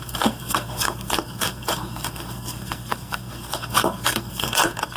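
A tarot deck being shuffled by hand: an irregular run of light card-on-card slaps and clicks, a few of them sharper than the rest.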